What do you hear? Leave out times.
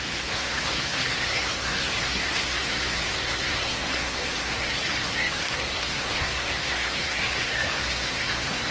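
Water of a two-tier sandstone fountain falling from its upper and lower bowls and splashing into the pool below: a steady patter and splash.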